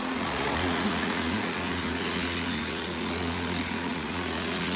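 A pack of dirt-track racing go-karts passing close by at speed, several small engines running at high revs together, louder as they come past early on.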